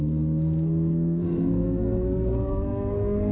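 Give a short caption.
Nissan SR20VE 2.0-litre four-cylinder in a 1994 Sentra SE-R at full throttle on track.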